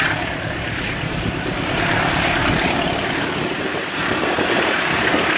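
Diesel-electric locomotive hauling a passenger train, its engine running with a steady low drone that grows louder as the train approaches.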